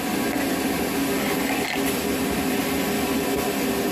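Steady mechanical hum of a fan or air handler in a small workshop room. Over it come a few faint taps and a soft thump as a plastic protractor is shifted on a cardboard sheet.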